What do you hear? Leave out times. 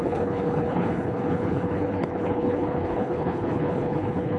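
Cabin noise inside an Airbus A320 airliner descending on approach: a steady roar of the jet engines and rushing air, with a droning tone held through it.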